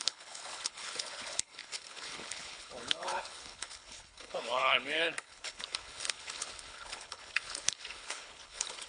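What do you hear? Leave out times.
Dry dead wood cracking and crackling in irregular short snaps, with boots crunching in snow, as a dead tree is wrestled down by hand.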